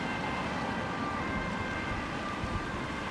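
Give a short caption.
Road traffic, cars driving past in swells.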